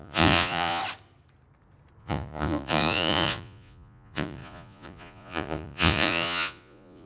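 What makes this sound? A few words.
power tool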